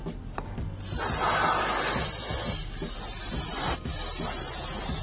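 A can of brake cleaner spraying onto a motorcycle's rear brake rotor and caliper, in three long bursts with short breaks between, starting about half a second in.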